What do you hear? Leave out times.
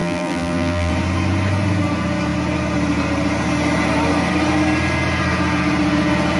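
Light clicks and scrapes of a plastic toy excavator on gravel.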